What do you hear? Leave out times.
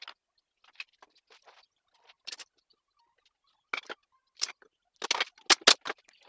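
Wooden brackets, shelf boards and small tools being handled and set down on a wooden workbench: scattered light clicks and knocks.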